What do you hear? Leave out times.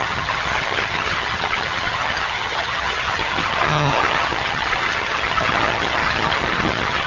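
Steady rush of water gushing out over a plastic sheet and flowing away across the ground.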